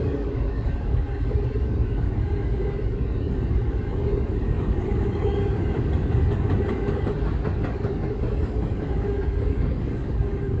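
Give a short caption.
Loaded double-stack intermodal well cars rolling past: a steady rumble of steel wheels on the rails.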